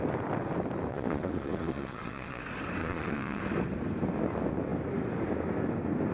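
Wind rushing over an action camera's microphone as a bicycle rides at speed, mixed with the steady noise of car traffic driving alongside.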